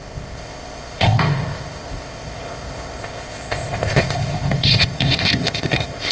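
A single shot from an air rifle, one sharp crack about a second in. From about halfway through, irregular crunching and rustling in dry fallen leaves.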